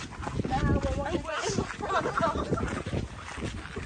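Snatches of women's voices, talking and laughing indistinctly, over a low rumble of wind on the microphone.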